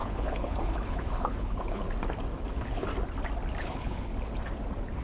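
Gentle sea water lapping and trickling against shoreline rocks, a soft hiss with many small irregular splashes, over a low steady rumble.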